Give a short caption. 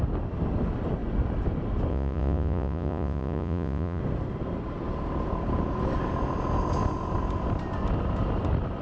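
Steady rumble of wind on the microphone mixed with the drone of a riding scooter's engine and tyres on the road.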